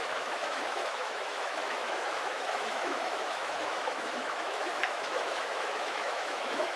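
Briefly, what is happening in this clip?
Shallow river running steadily over a pebbly bed: a continuous, even sound of flowing water.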